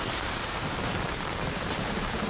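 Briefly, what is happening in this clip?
Heavy rain pouring steadily, a dense even hiss of rain on the ground and surfaces.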